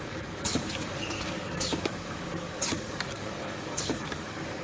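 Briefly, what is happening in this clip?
Automatic popcorn can filling and sealing line running, with a steady machine hum.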